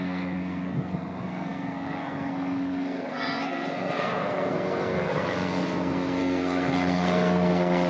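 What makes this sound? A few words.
light airplane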